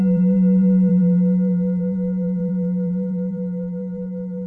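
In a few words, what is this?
singing bowl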